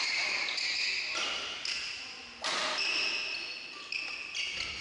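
Badminton rallies: rackets striking shuttlecocks in sharp pops every half second to a second, echoing in a large sports hall. Shoes squeak high on the wooden court floor.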